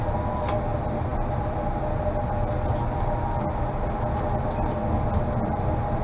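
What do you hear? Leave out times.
Tatra T3P tram running along the track, heard from on board: a steady low rumble of wheels on rail with a steady electrical whine over it and a few sharp clicks and knocks.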